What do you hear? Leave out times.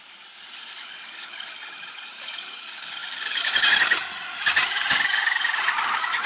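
Traxxas Slash 4x4 RC truck's electric motor whining and its tyres rolling on asphalt under the load of towing a person on a kick scooter, growing louder as it comes closer.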